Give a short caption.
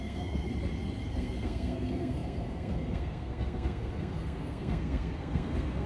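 Keisei 3000 series electric train pulling away, its traction-motor whine rising in pitch over a rumble of wheels on rail.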